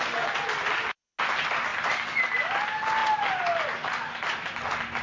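A room of people applauding and cheering, with dense hand-clapping throughout and one voice giving a long rising-and-falling whoop in the middle. The sound drops out completely for a moment about half a second in.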